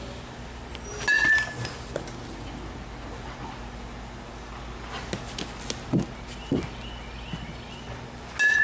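A youth metal baseball bat striking pitched balls twice, each hit a sharp ping with a brief ringing tone, about seven seconds apart. Two duller thuds come between them.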